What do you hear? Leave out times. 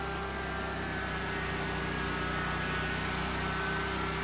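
Riding mower engine running steadily under load while pushing leaves with a front-mounted leaf plow.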